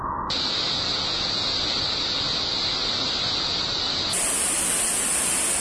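Palovit waterfall, a high-flow 15 m fall, pouring into its plunge pool: a loud, steady rush of falling water and spray.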